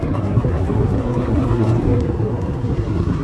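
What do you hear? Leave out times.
Shallow mountain stream rushing over rocks, a steady, loud water noise.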